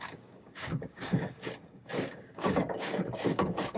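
Hand ratchet wrench clicking in quick repeated strokes, about three clicks a second, as a loose bolt on the pickup is tightened.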